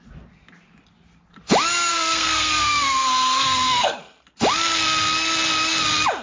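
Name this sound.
die grinder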